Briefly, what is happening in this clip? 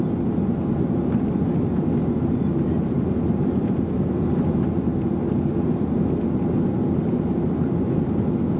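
Steady cabin noise inside a Boeing 737-800 climbing after takeoff: its CFM56-7B turbofan engines at climb power mixed with air rushing past the fuselage, a constant low rumble that does not change.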